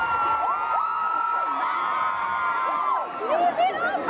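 Concert audience screaming and cheering, many high-pitched voices held for about three seconds, breaking up into scattered whoops near the end.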